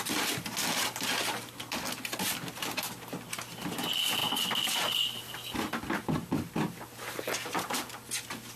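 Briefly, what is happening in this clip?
Cavachon and Shichon puppies wrestling and scrambling in a plastic kiddie pool, with irregular scuffling, scratching and tapping of paws on plastic and fleece.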